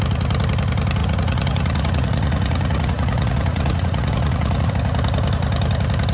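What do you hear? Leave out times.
2008 Big Dog K9's fuel-injected 117 cubic inch S&S V-twin idling steadily through its SuperTrapp exhaust, with an even pulse.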